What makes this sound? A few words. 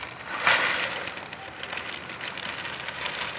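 plastic bag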